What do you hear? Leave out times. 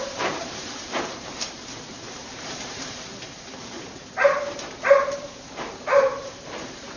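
A dog barking.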